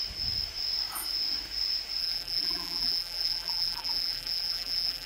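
An insect chirping faintly in a high, even pulse, about two chirps a second, over a low steady hum.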